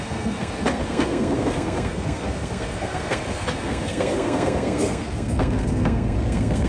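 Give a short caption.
Steady running noise of a steam-hauled passenger train's carriage heard from on board: a loud rumble with the clickety-clack of wheels over the rails.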